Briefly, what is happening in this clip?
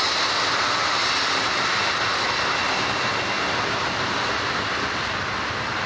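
Airbus Beluga XL's twin Rolls-Royce Trent 700 turbofans running at taxi power.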